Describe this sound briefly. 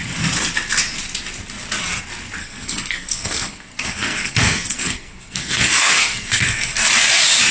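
A large cardboard shipping box being opened by hand: irregular bursts of tearing, scraping and rustling from packing tape and cardboard flaps.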